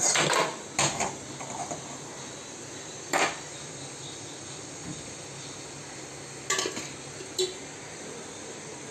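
Stainless steel kadai and steel ladle clinking and knocking, about half a dozen sharp metal knocks spread through, over the steady hiss of a lit gas burner.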